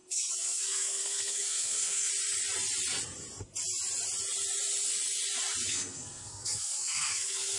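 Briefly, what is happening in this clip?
Steam car-wash machine's nozzle jetting steam onto a fabric car seat.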